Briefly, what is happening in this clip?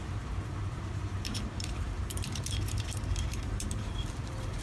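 Metal scope rings and a small Allen key handled in the hands, with a plastic bag crinkling.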